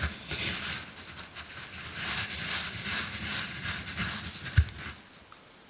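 Dry breadcrumbs rustling and crackling in a wooden bowl as hands press and toss them over a batter-coated piece, in uneven bursts. A dull thump about four and a half seconds in.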